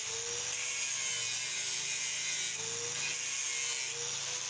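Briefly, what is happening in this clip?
Handheld angle grinder cutting through a metal bar with a cut-off disc: a loud steady grinding whose pitch wavers as the disc bites.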